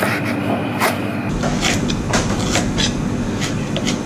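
Kitchen knife chopping ingredients on a wooden cutting board: a series of short, irregular knocks, about one or two a second, over a steady low hum.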